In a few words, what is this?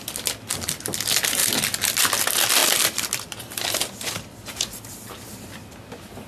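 card pack wrapper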